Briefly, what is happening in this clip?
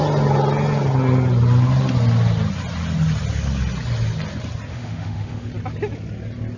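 Pickup truck engine revving.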